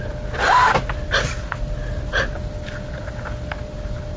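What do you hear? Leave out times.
Cord being drawn through punched holes in a leather pouch as it is laced up.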